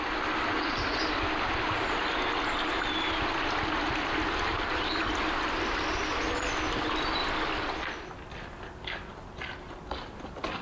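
Water running in a stream, a steady rushing that cuts off about eight seconds in; then footsteps on a dirt track.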